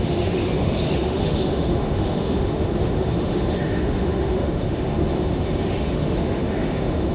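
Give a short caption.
Outdoor morning ambience: small birds chirping in short scattered bursts over a steady low background rumble.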